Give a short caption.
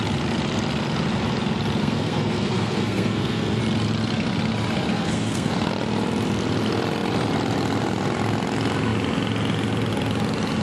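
A stream of cruiser motorcycles and trikes riding past one after another, their engines making a steady loud rumble.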